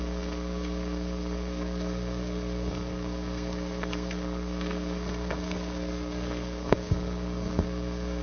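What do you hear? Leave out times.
Steady electrical hum in the meeting room's sound system.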